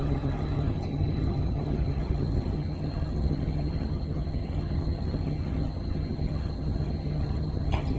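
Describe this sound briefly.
Indesit washing machine spinning: a steady low rumble from the drum, with a high motor whine that climbs slowly in pitch.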